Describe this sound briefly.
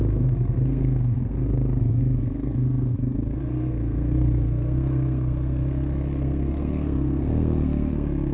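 Yamaha TW200's single-cylinder four-stroke engine running steadily at low trail speed, its pitch wavering a little, with some clatter from the bike on rough ground.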